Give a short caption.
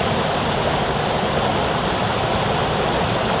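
Steady rush of stream water pouring over a spillway, an even, unbroken noise.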